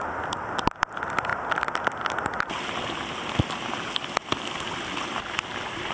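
Steady rain falling, with scattered sharp raindrop taps close by. From about two and a half seconds in, a stronger rush of splashing water joins it as a bicycle is pushed through shallow running floodwater.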